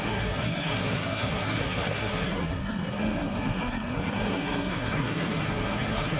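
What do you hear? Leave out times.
Mercedes-Benz SLS AMG GT3's naturally aspirated 6.2-litre V8 heard from inside the race car's cabin. It runs at steady high revs.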